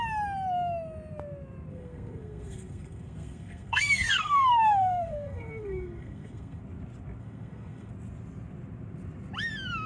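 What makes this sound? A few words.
child's voice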